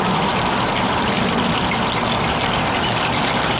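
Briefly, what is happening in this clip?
Small garden waterfall: water spilling over stacked flat stones into a shallow pool in a steady trickle.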